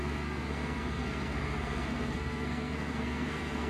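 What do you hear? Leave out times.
Heavy construction machinery engines running steadily.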